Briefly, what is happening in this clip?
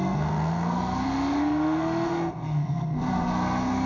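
Car engine accelerating through the gears. Its pitch climbs steadily.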